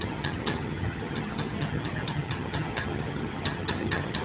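Hard-boiled eggs being peeled by hand: faint, irregular small clicks and crackles of the shells breaking, with bits of shell dropping onto a steel plate.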